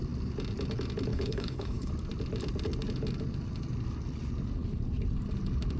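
Boat outboard motor running steadily, a continuous low rumble with a faint steady whine, over water and scattered small clicks.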